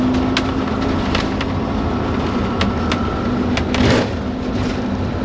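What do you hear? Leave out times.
Motorhome running slowly over a rough gravel track, heard from inside the cab.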